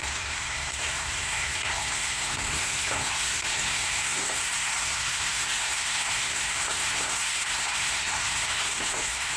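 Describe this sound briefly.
Ground pork and diced potatoes sizzling in a frying pan, with a metal spatula scraping and clicking against the pan as the mixture is stirred.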